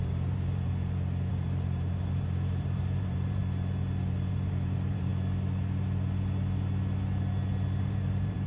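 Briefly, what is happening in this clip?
Cockpit sound of a Cessna O-1G Bird Dog's Continental O-470 six-cylinder engine and propeller running with a steady drone.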